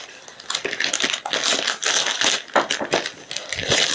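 Grey plastic wrapping crinkling and rustling as hands pull it open, in faint, irregular bursts.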